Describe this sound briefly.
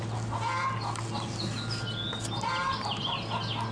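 Chickens clucking in several short bouts, with a steady low hum underneath.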